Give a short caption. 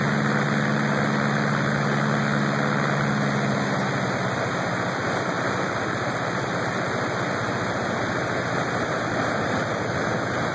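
Lycoming R-680 nine-cylinder radial aircraft engine running on a test stand with its propeller turning, a loud, continuous run.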